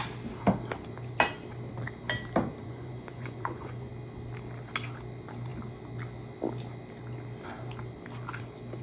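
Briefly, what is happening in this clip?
Close-up eating sounds: chewing and mouth noises, with scattered sharp clicks and clinks of hands and utensils on plates and bowls.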